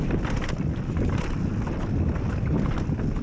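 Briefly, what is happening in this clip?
Wind buffeting the microphone and tyre rumble as a mountain bike descends fast over a bumpy dirt trail, with frequent sharp clicks and rattles from the bike jolting over the bumps.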